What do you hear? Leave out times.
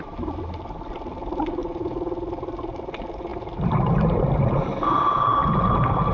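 Underwater sound picked up by a diver's camera.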